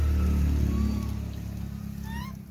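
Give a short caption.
A vehicle going past on the road.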